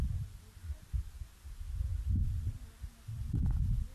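Wind buffeting the microphone: a low, uneven rumble that swells and drops in gusts.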